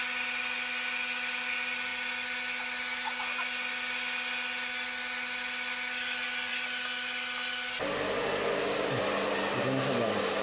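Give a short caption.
A steady motor hum with a few light clicks.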